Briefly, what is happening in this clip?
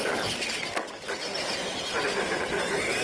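Radio-controlled monster trucks racing on dirt: electric drivetrains whining, the whine rising and falling with the throttle.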